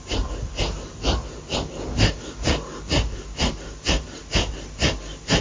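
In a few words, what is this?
breathing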